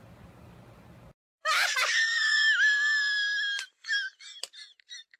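A loud, high-pitched scream held on one pitch for about two seconds, starting about one and a half seconds in, followed by short, broken squeaky sounds.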